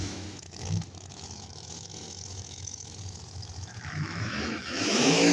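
Drag car's engine at full throttle as it pulls away down the strip, its note dropping and fading quickly into the distance. About four and a half seconds in, another car's engine revs up loud and close.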